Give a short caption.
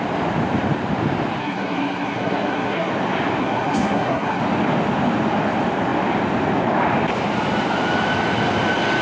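Jet engines of a Southwest Boeing 737-700, CFM56 turbofans, spooling up to takeoff thrust.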